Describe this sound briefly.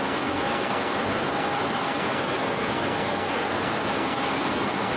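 Steady rush of water pouring and splashing into a koi tank from its inflow, churning the surface, with a faint steady hum under it.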